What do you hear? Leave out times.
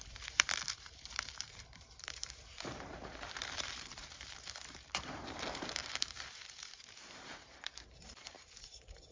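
Soft gym chalk crushed and crumbled in the hands, a dense crackling crunch as the pieces break and grind into powder.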